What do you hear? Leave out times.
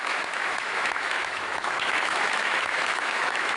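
Audience applauding.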